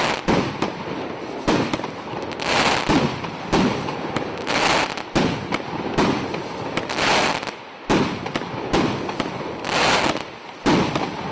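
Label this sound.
fireworks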